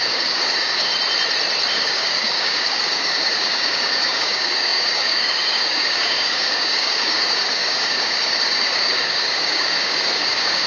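Insects calling in summer woods: a steady high-pitched trill, with a much higher, fast rapid pulsing over it that drops out for about a second past the middle.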